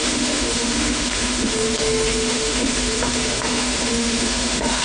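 Shredded chicken frying in butter in an enameled cast-iron Dutch oven: a steady sizzle, with a few sharp clicks near the end.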